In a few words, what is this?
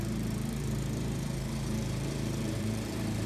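lawn mower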